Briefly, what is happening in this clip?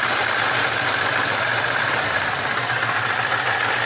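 Supercharged 3.8-litre V6 of a 1999 Pontiac Grand Prix idling steadily with a misfire, which the owner puts down to a bad ignition coil on cylinders 1 and 4.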